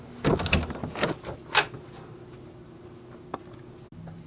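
Sharp knocks and clatters of a wooden door being moved, most of them close together in the first two seconds, then a single faint click.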